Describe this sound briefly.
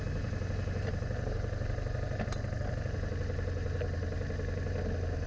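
BMW R 1150 R's air-cooled flat-twin boxer engine running steadily, heard from on the bike, with no revving up or down.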